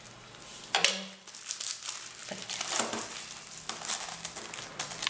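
Plastic wrapper of a packet of biscuits crinkling and crackling as it is cut open with a kitchen knife, in a run of irregular crackles with a sharp one about a second in.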